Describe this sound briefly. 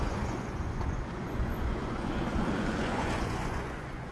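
Street traffic: motor vehicles passing close by one after another, each rising and fading.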